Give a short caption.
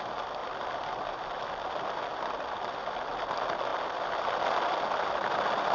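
Steady rush of heavy rain on a Jeep Wrangler and spray from its tyres on the wet road, heard inside the cabin while driving, with the engine running underneath.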